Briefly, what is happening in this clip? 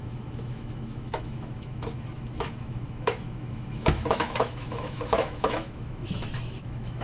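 Chopsticks and spatulas clicking and scraping against steel pans and bowls as food is stirred.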